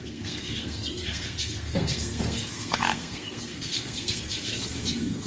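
Caged sun conures making a few short, soft chirps and light clicks, over a steady low background hum.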